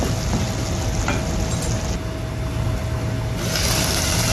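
Minced mutton masala sizzling as it fries in a non-stick pan, with a wooden spatula stirring and scraping through it. The sizzle gets brighter and a little louder about three and a half seconds in.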